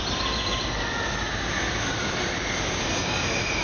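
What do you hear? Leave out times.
G scale model freight train rolling past on track, a steady rumble of wheels with faint high wheel squeal.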